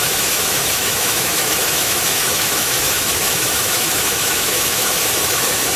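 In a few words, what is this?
engine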